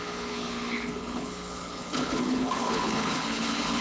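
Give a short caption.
Jack LaLanne electric centrifugal juicer motor running steadily, grinding vegetables pressed down its feed chute with the plunger.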